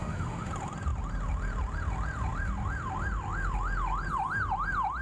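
Warbling siren tone sweeping up and down about three times a second, loud and steady, over a heavy low rumble.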